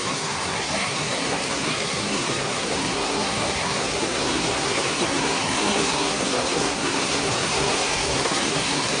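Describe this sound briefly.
Shallow river rushing over rocks and small waterfalls splashing down mossy rock, a steady hiss of water. Wind buffets the microphone in low rumbling gusts.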